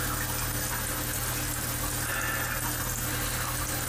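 Steady low electrical hum with an even hiss, with a faint short sniff a little over two seconds in as a beer is smelled from the glass.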